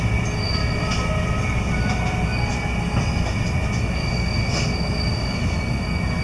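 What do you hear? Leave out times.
Electric train heard from inside the carriage as it slows into a station: a steady low rumble of wheels and running gear.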